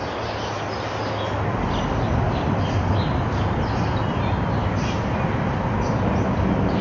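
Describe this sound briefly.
Outdoor ambience by a river.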